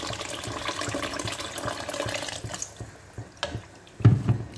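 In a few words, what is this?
pouring water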